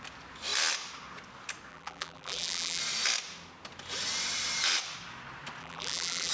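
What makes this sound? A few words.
cordless drill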